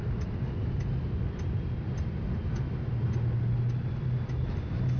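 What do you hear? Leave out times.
Class 37 diesel-electric locomotive's English Electric V12 diesel engine running under power while the locomotive moves, heard from inside the cab.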